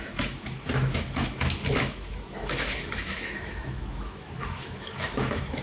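Scattered sharp clicks and taps and a brief paper rustle from hands working a mini hot glue gun over a paper envelope and fabric scrap, over a faint steady low hum.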